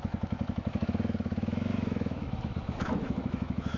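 Motorcycle engine idling with a rapid, even throb, and a brief knock about three seconds in.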